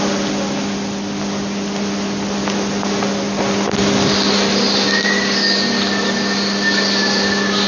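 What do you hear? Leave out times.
Low steady electrical hum that starts abruptly.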